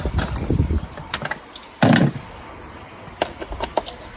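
Hands and a small pick working at the plastic clips of a Mercedes Vito's air box: a low rumble of handling at first, one loud knock about two seconds in, then scattered light clicks.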